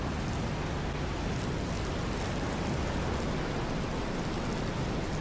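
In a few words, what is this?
wind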